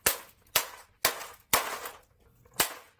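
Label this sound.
table fan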